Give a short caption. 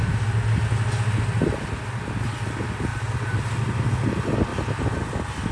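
Diesel engine of a heavy earthmoving machine running steadily, with repeated short knocks and clanks.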